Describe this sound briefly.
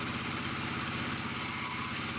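Band sawmill running steadily while its blade rips a log of albasia wood lengthways: an even, unbroken machine sound with a hiss of cutting over it.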